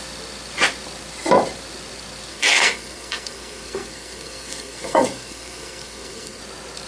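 A few short knocks and scrapes of a heavy lathe chuck being handled and settled onto a wooden cradle on the lathe bed. The loudest is a brief scrape about two and a half seconds in.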